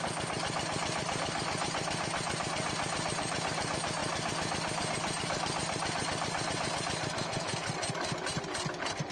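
Engine of a small water well drilling machine running steadily with a fast, even beat. Near the end it drops in level and turns uneven, with a few sharp knocks.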